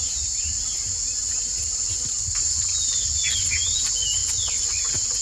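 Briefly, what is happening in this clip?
Steady high-pitched chorus of tropical forest insects, a dense unbroken buzz, with short falling chirps now and then.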